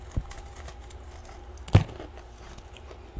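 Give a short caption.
A person biting and chewing chunks of freezer frost.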